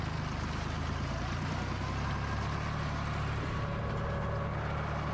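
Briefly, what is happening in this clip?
Deutz 5206 tractor's air-cooled three-cylinder diesel engine running steadily under load, pulling a tine cultivator, heard from inside the cab.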